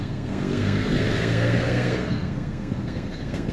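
Road traffic going by, with one vehicle's engine and tyres growing louder as it passes about a half to two seconds in.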